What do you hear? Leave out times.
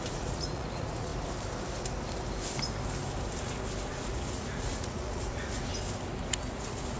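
Outdoor ambience: a steady low background rumble.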